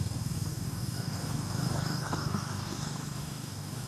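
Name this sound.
vehicle engine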